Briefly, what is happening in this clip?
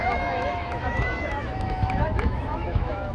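Spectators and players shouting and cheering, many voices overlapping without a break, over a steady low rumble.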